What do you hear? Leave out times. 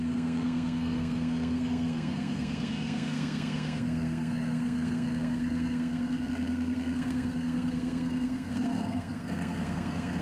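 Engine of a Land Rover-powered Bowler off-road car idling steadily.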